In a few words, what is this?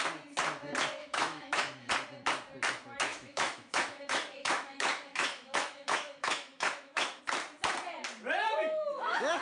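clapping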